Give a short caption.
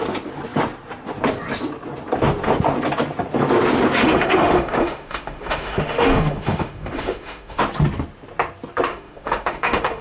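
Cardboard box and packaging rustling and scraping as a plastic toy truck is pulled out and handled, with many small clicks and knocks.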